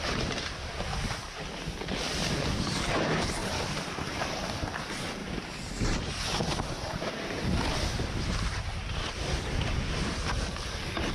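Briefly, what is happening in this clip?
Snowboard riding through deep powder snow: a continuous rushing hiss of board on snow that swells with each turn, mixed with wind buffeting the microphone.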